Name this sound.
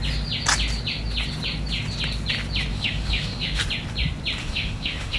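bird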